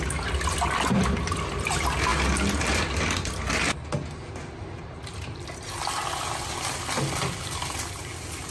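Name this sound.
water splashing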